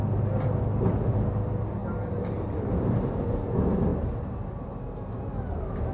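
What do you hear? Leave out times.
Steady low engine drone and cabin rumble inside a double-decker city bus, with faint voices now and then.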